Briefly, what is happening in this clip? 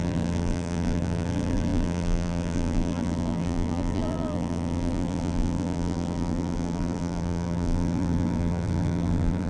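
Boat engine running steadily under way, an even low drone with no change in speed.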